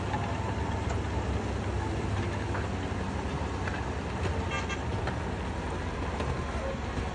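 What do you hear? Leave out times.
Diesel engines of heavy earthmoving machinery running under load.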